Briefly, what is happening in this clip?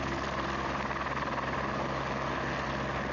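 Airbus Helicopters AS350B3 Ecureuil helicopter hovering and moving slowly close by: the steady drone of its three-blade main rotor and single turboshaft engine, loud throughout.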